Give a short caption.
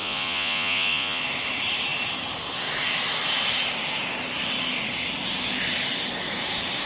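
Embraer Legacy 550 business jet's turbofan engines running on the airfield.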